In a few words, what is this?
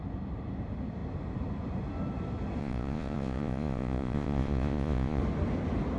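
train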